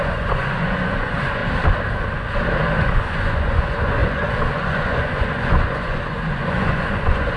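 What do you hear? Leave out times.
Sea-Doo jet ski engine running steadily at speed, with wind on the microphone and occasional thuds.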